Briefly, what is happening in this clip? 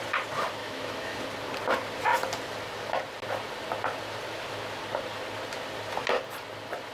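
Makeup bottles and tubes (primers and setting sprays) being set down one by one in a vanity drawer: irregular light clicks and taps of plastic and glass on the drawer, over a steady hiss.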